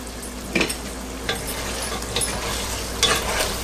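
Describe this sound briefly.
Wooden spatula stirring chicken in a pot, scraping the bottom in short repeated strokes, with a low sizzle from the nearly cooked chicken and its gravy.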